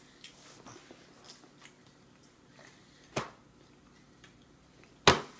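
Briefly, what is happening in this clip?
A baby's hands knocking on a plastic high-chair tray: three sharp knocks.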